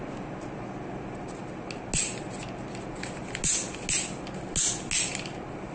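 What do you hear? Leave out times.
Sharp plastic clicks from a small toy crane truck's boom being moved by hand.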